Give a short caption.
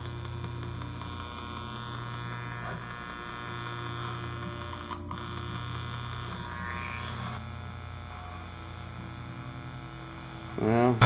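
Ghost box, a radio altered to scan frequencies without stopping on any station, sweeping through the band: a steady hum with static and drifting tones.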